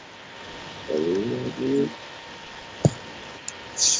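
A pigeon cooing, a low two-part coo about a second in, followed by a single sharp click near the end.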